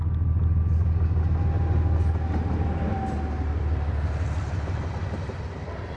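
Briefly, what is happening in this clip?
GE B23-7 diesel locomotive running as it approaches at the head of a passenger train.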